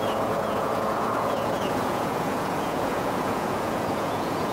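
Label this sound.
bird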